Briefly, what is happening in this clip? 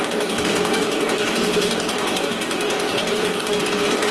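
Husqvarna 150BT backpack leaf blower's two-stroke engine, just rebuilt with a new piston and cylinder, being started.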